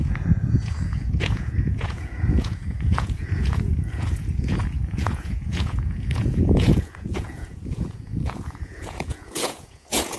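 Footsteps crunching on a gravel path, about two steps a second, over a low rumble that drops away about six and a half seconds in.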